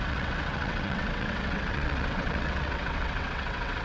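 Mazda CX-30's Skyactiv-D 1.8-litre four-cylinder clean diesel idling steadily, recorded from in front of the car. A clearly audible diesel idle, not truck-loud but plainly louder than a petrol engine.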